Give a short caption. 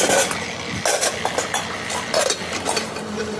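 Pressed steel halves of LPG gas cylinders clattering and scraping as they are handled and worked against a roller machine, in a long run of irregular metallic clanks and clinks.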